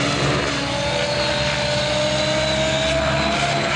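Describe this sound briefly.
SAB Goblin 700 electric RC helicopter lifting off and flying.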